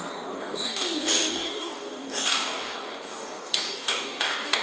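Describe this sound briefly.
Table tennis ball clicking on paddle and table.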